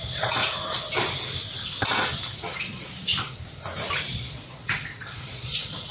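Hand rubbing and wiping the inside of a wet metal wok, making scattered scrapes and light knocks on the metal, with one louder knock about one and a half seconds in.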